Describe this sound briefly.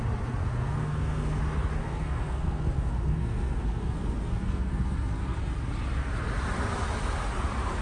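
Freeway road noise heard from inside a moving car's cabin: a steady low engine and tyre drone under a rushing hiss.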